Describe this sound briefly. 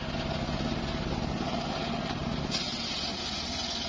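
Homemade engine-driven circular sawmill running, its large blade ripping lengthwise through a teak log in a continuous loud whine of engine and cutting.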